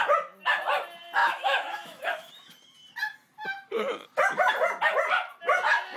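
Puppies barking rapidly and repeatedly, excited by a moving toy RC car. There are two runs of quick barks with a short pause about halfway through.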